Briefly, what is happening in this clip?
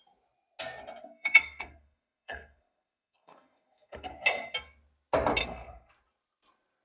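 Irregular metal clanks and clinks, seven or eight in all with gaps between, as steel parts (a clamped plate, a clamp and a hanging chain) are shifted and knocked into place on a tractor frame.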